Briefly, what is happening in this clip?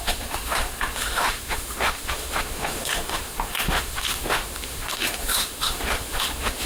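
Close-up crunchy biting and chewing of a crisp raw cucumber slice, a dense run of sharp crunches throughout.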